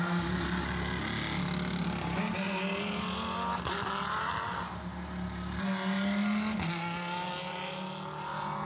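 GT race car engines running on the circuit. One rises in pitch as it accelerates about three and a half seconds in, and another revs up and drops back sharply about six and a half seconds in, as with a gear change.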